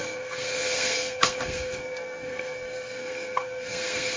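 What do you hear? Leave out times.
A hard plastic chassis brace is handled and shifted against an RC car's chassis, making soft scuffing and rubbing with a few light clicks. A steady faint hum runs underneath.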